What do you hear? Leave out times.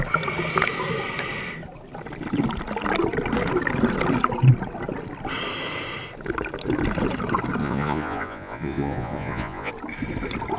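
A diver breathing underwater through a scuba regulator: softer hissing inhalations alternate with bursts of exhaled bubbles.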